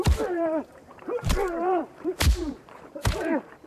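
Fist-fight punch impacts, five sharp whip-like hits roughly a second apart, each followed by a man's short grunt or cry that falls in pitch.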